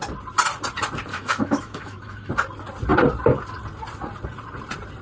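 Irregular knocks, taps and scrapes from cleaning a toilet: a cloth wiping the seat and a plastic basin being handled. The loudest is a pair of knocks about three seconds in.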